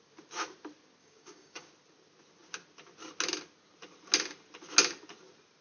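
Irregularly spaced sharp plastic clicks and short clatters from a Pie Face toy game's plastic parts being handled, the loudest a single click about five seconds in.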